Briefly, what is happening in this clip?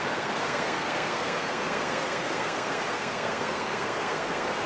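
The Argen river rushing steadily over rock cascades and small waterfalls.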